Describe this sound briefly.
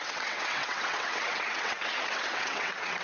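The last low notes of a pedal harp ring out.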